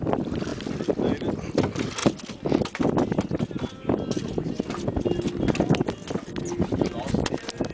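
A freshly landed fish flopping on a fiberglass boat deck: irregular slaps and knocks, many to the second.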